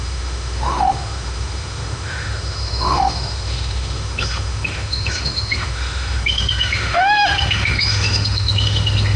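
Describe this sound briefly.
Bald eagles calling.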